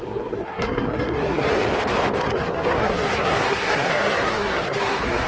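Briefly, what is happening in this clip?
Steady wind rushing over the microphone on a moving vehicle, mixed with the vehicle's running and road noise.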